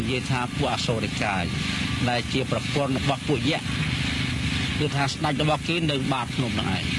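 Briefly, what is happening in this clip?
Speech: a man giving a Buddhist dharma talk in Khmer, talking without a break.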